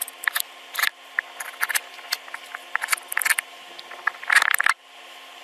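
Grey plastic weatherproof outlet box handled against house wrap on a wall: a run of small irregular clicks, taps and scrapes, with a louder scraping rustle about four and a half seconds in that cuts off suddenly.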